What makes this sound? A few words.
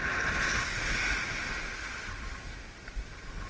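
water splashing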